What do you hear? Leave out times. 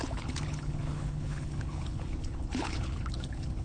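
Small splashes and trickling water around a kayak as a hooked shark swims and thrashes at the surface beside it.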